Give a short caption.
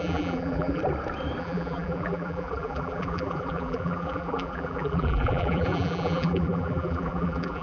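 Scuba regulator breathing heard underwater.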